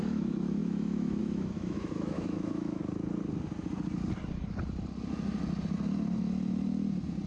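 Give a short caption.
Enduro dirt bike engine running hard on a trail ride.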